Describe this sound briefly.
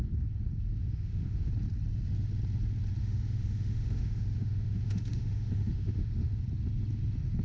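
A vehicle running steadily: a continuous low rumble, with a few faint knocks.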